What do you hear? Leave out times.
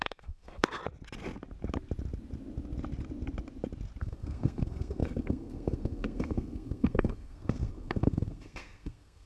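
Handling noise from a body-worn camera as its wearer walks: irregular clicks, knocks and clothing rubbing on the microphone.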